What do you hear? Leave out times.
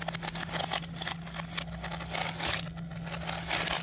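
Hands sweeping and stirring through a tray of small foam beads.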